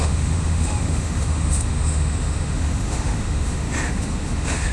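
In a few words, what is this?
crow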